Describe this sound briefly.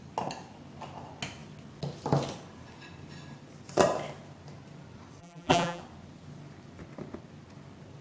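A knife clinking and scraping against an aluminium tube cake pan as the baked cake is loosened from its sides, in a string of small clicks.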